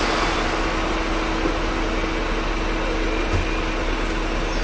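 Steady hum and rumble inside a Hong Kong double-decker electric tram, with one constant low tone running through it.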